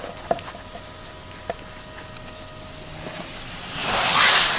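A cat hissing once: a single breathy hiss that swells and fades over about a second, a little past the middle.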